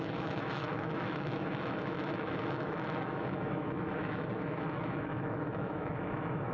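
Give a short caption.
Mitsubishi F-2 fighter's F110 turbofan jet noise in flight.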